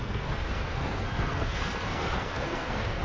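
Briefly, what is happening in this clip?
Strong wind buffeting the microphone over choppy river water slapping and splashing, a steady rushing noise heaviest in the low end.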